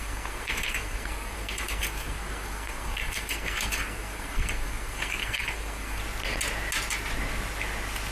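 Computer keyboard typing: faint keystrokes coming in short irregular bursts.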